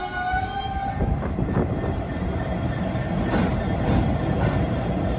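Freight train wheels on rail. A squeal rings in a few steady tones for about the first second, then gives way to a steady rumble. Over the last two seconds there are rhythmic clacks about twice a second.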